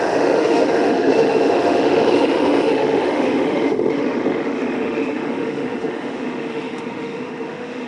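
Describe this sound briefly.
A 1:14 scale RC Volvo F88 truck running across a wooden floor with a steady engine-like drone and mechanical rattle.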